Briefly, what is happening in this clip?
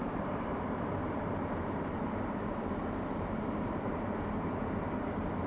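Steady road and engine noise heard from inside a car driving on a paved road, an even rumble and hiss with no sharp events.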